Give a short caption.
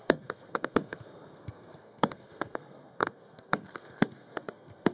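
Aerial fireworks display.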